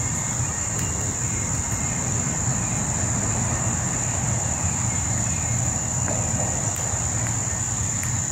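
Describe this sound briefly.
Steady high-pitched trill of insects, typical of crickets, running without a break.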